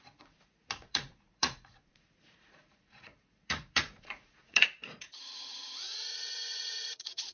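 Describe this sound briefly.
Scattered clicks and knocks.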